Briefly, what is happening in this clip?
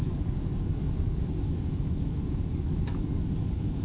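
Steady low rumble inside the cabin of a Boeing 777-300ER climbing just after takeoff: its GE90-115B jet engines at climb power together with the rush of air past the fuselage.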